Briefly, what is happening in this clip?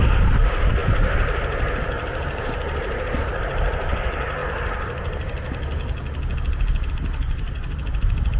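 A vehicle passing on the road.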